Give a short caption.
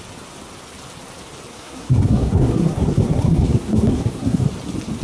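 Heavy rain pouring steadily on a corrugated tin roof.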